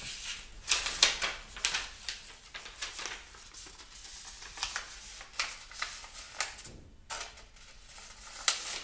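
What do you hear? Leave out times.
Sheets of paper rustling and crinkling as they are handled and creased flat on a tabletop, in many short irregular strokes. A single dull thump.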